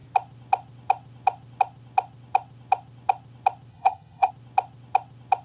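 Steady, even ticking, a little under three ticks a second, starting just after the beginning, over a faint low hum.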